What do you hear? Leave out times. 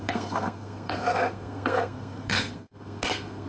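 Knife chopping onion on a wooden cutting board: irregular knocks of the blade on the board.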